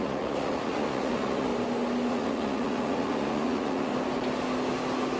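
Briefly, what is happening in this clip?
Cabin running noise of a Suzuki Every kei van with the Auto Gear Shift automated manual gearbox, cruising at speed as heard from the bare rear cargo area. Its 660 cc three-cylinder engine and drivetrain drone with a heavy, low hum whose pitch rises slowly, over steady tyre and road noise.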